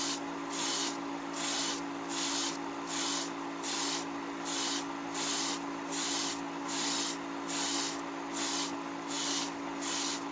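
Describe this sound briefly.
Iwata Neo airbrush spraying paint.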